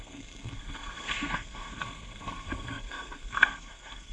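A flock of birds calling with short, repeated chirps, over low wind rumble on the microphone, with a sharp click about three and a half seconds in.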